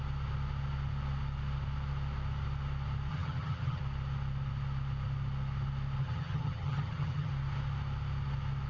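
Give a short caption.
Cessna 172's piston engine and propeller droning steadily in flight, heard from a camera mounted outside the aircraft with air rushing past.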